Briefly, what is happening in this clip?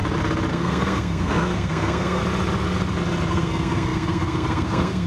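A vintage Ducati race motorcycle engine running and being revved by hand.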